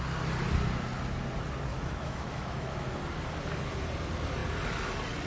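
Street traffic noise: a steady road rumble and hiss that swells as vehicles pass, with a couple of low thumps near the start.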